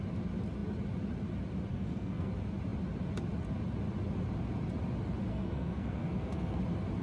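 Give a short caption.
Steady low cabin rumble inside an Embraer E175 regional jet, heard from a window seat.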